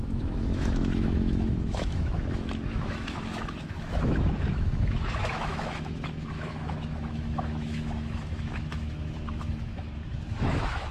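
Irrigation water-pump engine running steadily, with wind buffeting the microphone. A few dull thumps, the loudest a little before the middle.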